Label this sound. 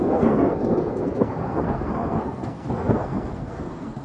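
wind noise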